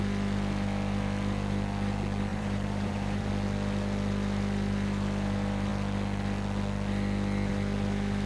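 Steady electrical mains hum with an even hiss from the sound system, with no other sound standing out.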